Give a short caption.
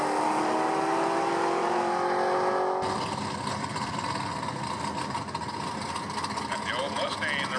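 Muscle cars launching off the line and accelerating hard down a drag strip, the engine note climbing and falling back in steps through the gear changes.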